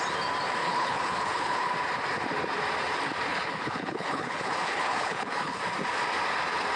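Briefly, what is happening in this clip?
Diesel train engines running steadily at a station platform, a constant engine noise with a steady high tone.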